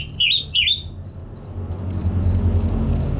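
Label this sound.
thrush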